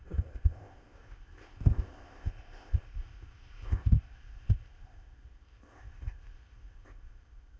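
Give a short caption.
Dirt bike engine revving up and down as it is ridden around a motocross track, its pitch rising and falling with the throttle. Heavy low thumps stand out several times.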